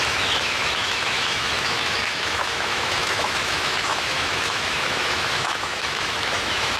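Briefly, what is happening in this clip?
Outdoor ambience: a steady hiss with faint, scattered bird chirps and a few small ticks.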